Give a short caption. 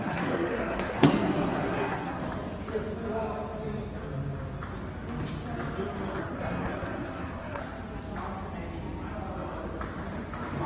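Table tennis ball clicking off the paddles and the table through rallies.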